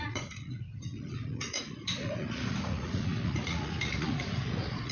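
Forks clinking against plates and glass bottles knocking on a wooden table as people eat noodles: a scatter of sharp clinks over a steady low hum.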